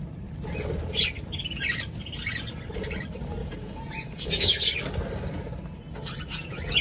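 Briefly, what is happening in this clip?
Caged budgies and a cockatiel.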